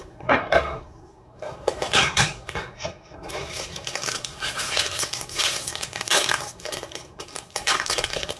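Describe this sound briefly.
Plastic wrap and foil booster packs of a Yu-Gi-Oh! mega tin crinkling and tearing as they are handled and opened, in irregular bursts. A few sharp clacks of the metal tin come in between.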